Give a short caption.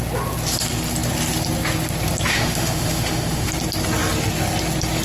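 Slices of egg-coated tikoy (sticky rice cake) sizzling in oil in a frying pan, with scattered small pops and crackles.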